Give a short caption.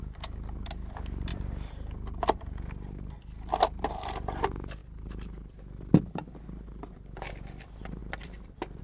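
Close-miked handling of vintage handheld film cameras: many sharp clicks, taps and light rattles of their plastic and metal parts.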